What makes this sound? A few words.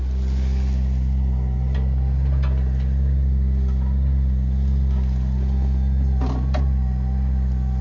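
excavator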